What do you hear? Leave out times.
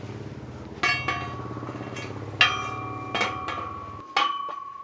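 A galvanized steel pull-up bar knocking and clinking against the steel uprights of a half rack as it is fitted into place.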